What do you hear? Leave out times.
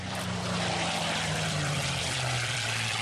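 North American P-51 Mustang flying low past with its Merlin V-12 engine running.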